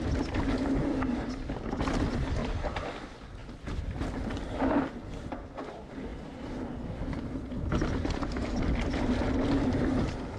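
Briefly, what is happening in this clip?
Mountain bike running fast down a rough freeride trail, heard from a camera on the bike or rider. The frame and chain rattle continuously, with sharp knocks from bumps and landings, over a steady rumble of tyres and wind.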